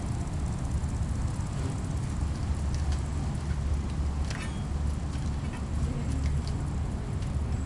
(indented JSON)
{
  "title": "Valdisotto SO, Italia - insects 2",
  "date": "2012-08-18 17:38:00",
  "latitude": "46.45",
  "longitude": "10.37",
  "altitude": "1376",
  "timezone": "Europe/Rome"
}